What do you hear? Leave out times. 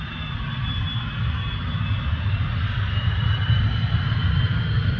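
Jet hydroplane Spirit of Australia 2's Westinghouse J34 turbojet running at speed on a run across the water.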